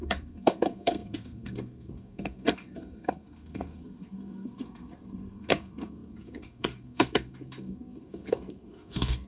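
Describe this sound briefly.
Metal pliers clicking and clinking against a hose clamp and the plastic water tubing of a coffee maker as the clamp is worked into place. Scattered sharp clicks.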